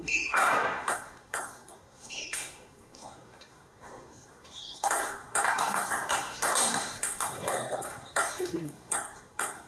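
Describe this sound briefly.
Table tennis balls clicking off rubber paddles and the table in quick rallies.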